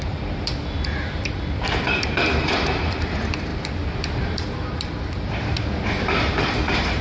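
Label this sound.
demolition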